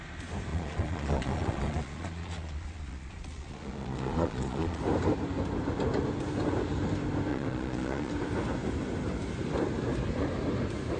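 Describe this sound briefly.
Mitsubishi Pajero's engine working hard as it climbs a steep, rutted dirt hill, with its tyres scrabbling in loose dirt and gravel.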